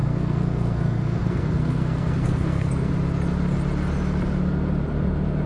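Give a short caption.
Yamaha Mio scooter's small single-cylinder engine running while riding, its pitch shifting as the speed changes.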